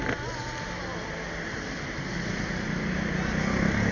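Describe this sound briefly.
Rolling suitcase wheels clattering rapidly over brick paving.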